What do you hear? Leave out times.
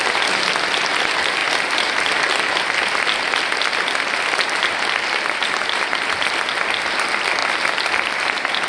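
A large audience applauding.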